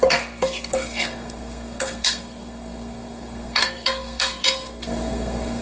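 A metal spoon clinking and scraping against a stainless steel mixing bowl as seasoned cockles are scraped out onto a plate. There are scattered light clinks, then a quick run of ringing knocks about three and a half seconds in.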